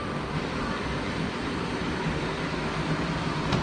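Steady hum and hiss of background noise, with one sharp click near the end.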